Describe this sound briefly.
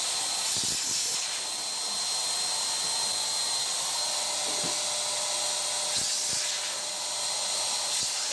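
Electric balloon pump running continuously, a steady blowing whine as latex balloons are inflated on its nozzle, with a few brief clicks along the way.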